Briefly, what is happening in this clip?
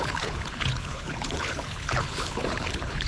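Kayak paddling on calm water: a double-bladed paddle dipping and pulling through the water stroke after stroke, with many small irregular drips and trickles falling off the blades.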